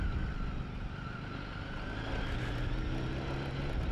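BMW K1200GT's inline-four engine running at low speed while riding, under a low rumble of wind on the microphone; the engine note comes through more clearly about two seconds in.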